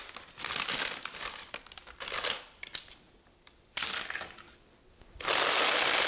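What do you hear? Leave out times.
A snack-chip bag crinkling and crunching in irregular bursts as the chips inside are crushed into dust.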